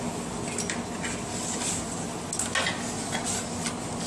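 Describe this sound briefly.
Scattered clicks and light rattles of plastic wiring-harness loom and connectors being handled, pushed into place and clipped, over a faint steady low hum.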